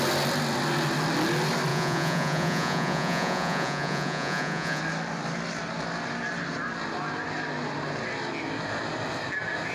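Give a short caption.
Dirt modified race cars' V8 engines racing in a pack around a clay oval, the pitch rising and falling as the drivers get on and off the throttle.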